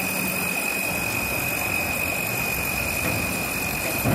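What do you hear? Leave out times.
Construction-site machinery running: a steady diesel engine drone from excavators working in a building pit, over a constant high-pitched whine.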